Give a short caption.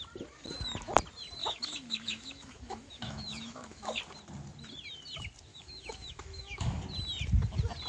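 Free-range chickens clucking, with many short, high, downward-sliding chirps scattered throughout, and a few low thumps in between.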